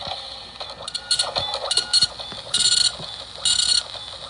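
1985 Sony Watchman pocket TV's small speaker playing the audio it receives, tinny and buzzy, with a loud pulse repeating a little faster than once a second.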